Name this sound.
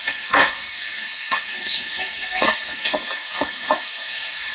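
toys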